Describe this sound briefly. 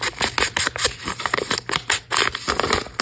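Printed paper journal pages being handled and shuffled: irregular rustles, taps and small clicks of paper.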